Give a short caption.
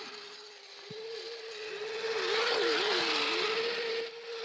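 Kyosho Blizzard RC snow tractor's two Traxxas Titan 380 brushed electric motors whining as it drives through snow, over a rushing noise from its gears and plastic tracks.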